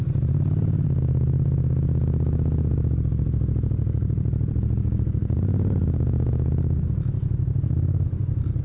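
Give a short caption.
Yamaha MT-07's parallel-twin engine running at low revs in slow traffic, its note rising and falling with the throttle.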